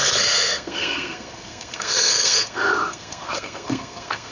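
Close-miked mouth sounds of someone eating momo: two sharp hissing intakes of breath or slurps about two seconds apart, then small lip smacks and clicks near the end.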